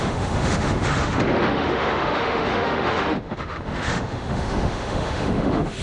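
Strong wind buffeting the microphone: loud, gusting noise that eases briefly about three seconds in.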